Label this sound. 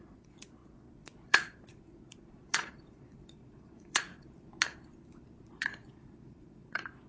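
paint tin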